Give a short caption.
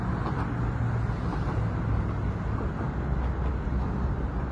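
Steady road traffic noise.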